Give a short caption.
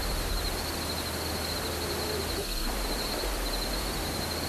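A steady, high-pitched trill from field insects runs without a break over a low rumble. Faint, brief low tones come and go in between.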